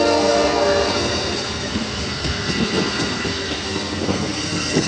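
Amtrak California Zephyr's Superliner bilevel passenger cars rolling past close by: a loud, steady rumble and clatter of wheels on rail, with a pitched ringing tone over the first second and a half.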